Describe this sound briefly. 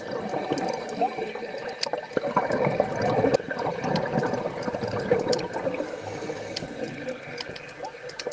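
Scuba diver breathing on a regulator underwater.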